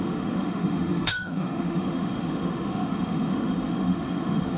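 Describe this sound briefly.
Hammer striking a hand-held chisel set on a red-hot square steel bar on an anvil: five widely spaced blows, each with a short bright metallic ring, cutting notches for a pineapple twist. A steady low drone runs underneath.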